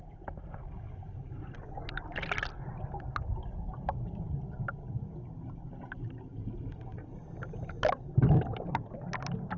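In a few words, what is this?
scuba bubbles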